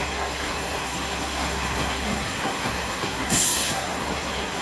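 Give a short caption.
A train of KiHa 40-series diesel railcars pulling out of the platform and passing at low speed, engines running with wheels rolling over the rails.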